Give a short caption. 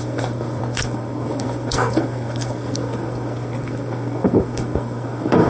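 A person chewing a big mouthful of roasted peanuts, with faint, scattered crunches and mouth clicks.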